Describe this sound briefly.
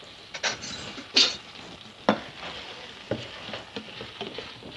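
Packaging being handled and opened: crinkling plastic with scattered sharp clicks and snaps.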